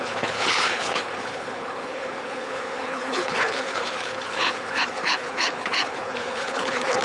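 Honeybees buzzing steadily around the hive, with short airy puffs from a bee smoker's bellows: a few about a second in, then a quick run of about five near the middle.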